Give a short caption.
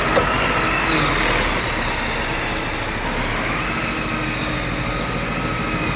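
Engine of a forestry machine with a hydraulic timber crane running steadily, with a whine that slowly rises and falls in pitch as it works.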